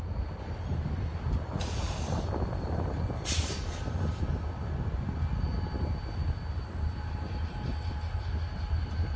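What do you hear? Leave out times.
Road and wind noise from a moving car: a steady low rumble with buffeting.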